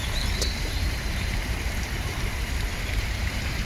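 Steady low outdoor rumble of background noise, with a single faint click just over half a second in.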